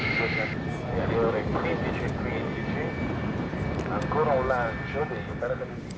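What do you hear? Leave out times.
Lockheed F-104 Starfighter jet engine running on the runway: a steady high whine over a low rumble.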